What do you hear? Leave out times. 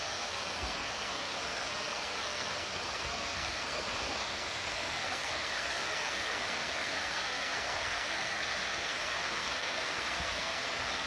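Steady rushing outdoor background noise, with a few faint low bumps.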